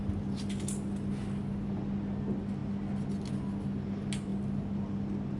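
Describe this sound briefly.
Kitchen knife cutting through ripe tomatoes held in the hand: a series of irregular, crisp little snips as the blade slices the skin and flesh, with a steady low hum underneath.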